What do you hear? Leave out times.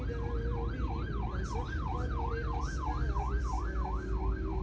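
An emergency-vehicle siren on a fast yelp.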